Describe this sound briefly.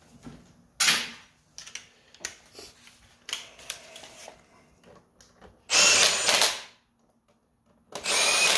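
A few light clicks and knocks as the plastic engine-cover bolts are set.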